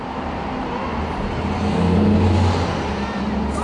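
City street traffic: a steady rumble of road vehicles, louder for a moment about two seconds in as a vehicle goes by.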